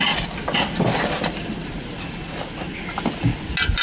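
Rubber diaphragm of a vacuum brake booster being worked out of its metal plate by hand: a few soft scrapes and knocks, then two sharp clicks near the end.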